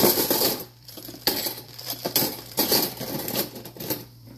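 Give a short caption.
Irregular clinks, clicks and knocks of kitchen utensils and dishes being handled.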